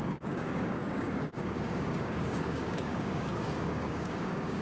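Steady roar of an airliner's cabin noise, engine and airflow heard from a passenger seat. It drops out for an instant twice, about a second and one and a half seconds in.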